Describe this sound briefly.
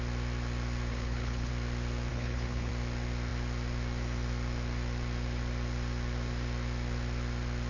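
Steady electrical mains hum with a faint hiss, unchanging throughout: the background noise of the recording, with nothing else sounding.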